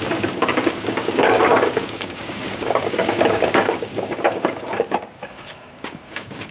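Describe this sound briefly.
Wild apples pouring out of a sack into a large aluminium basin, a rumbling clatter of fruit knocking on metal and on each other that comes in several surges.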